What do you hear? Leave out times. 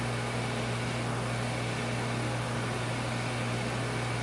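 RB800 commercial tray and utensil washer running a wash cycle with its door shut: a steady, unchanging motor hum under an even rush of water spraying from the rotating wash arms.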